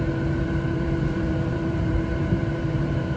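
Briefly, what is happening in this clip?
Boeing 737-800's CFM56-7B turbofan engines heard inside the cabin over the wing while taxiing: a steady hum with several fixed whining tones over a low rumble, with no spool-up.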